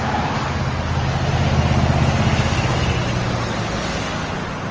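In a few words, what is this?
car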